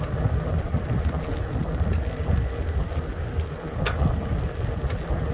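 Low, uneven rumble of wind buffeting the microphone on a moving e-bike, mixed with rolling noise, and a single sharp click about four seconds in.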